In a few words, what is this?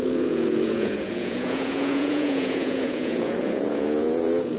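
motorcycle engine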